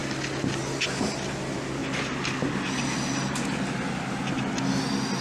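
Steady low hum of an electric motor running, with a few light clicks and handling knocks.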